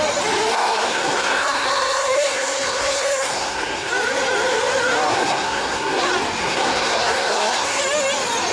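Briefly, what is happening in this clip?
Several nitro RC buggy engines running at once, buzzing and revving, their whines constantly rising and falling in pitch as the cars accelerate and brake.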